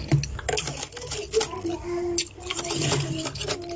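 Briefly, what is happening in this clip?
Soft, powdery freezer frost crunching as it is worked with a spatula and squeezed by hand in a bowl: a run of short, crisp, irregular crunches.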